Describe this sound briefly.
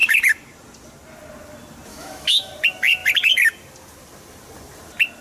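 Red-whiskered bulbul singing.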